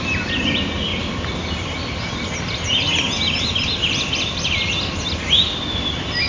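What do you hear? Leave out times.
A chorus of many songbirds calling at once in spring woodland.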